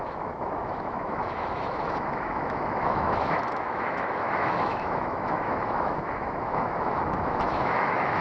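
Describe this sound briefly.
Steady rushing wind noise over the microphone with tyre-on-asphalt noise from a bicycle riding along a paved road, swelling and easing slightly.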